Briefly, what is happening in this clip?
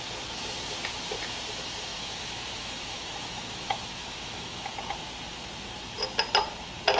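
A steady hiss that slowly fades away.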